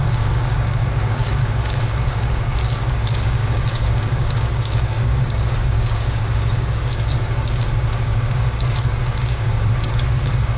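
Bearded dragon chewing lettuce: irregular small crisp clicks of the leaf crunching between its jaws, over a steady low hum.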